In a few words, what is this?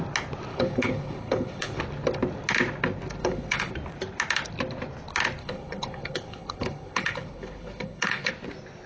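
wiring work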